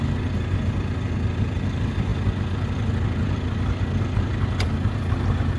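A small engine running steadily, with a single sharp tap about four and a half seconds in.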